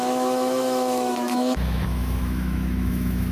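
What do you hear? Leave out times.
Small gas engine of a pressure washer running steadily, with a low hum under a constant wash of noise.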